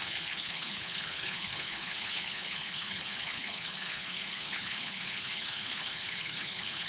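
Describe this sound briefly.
Small battery-powered remote-control stunt car's electric motors and gears whirring as it drives over paving stones.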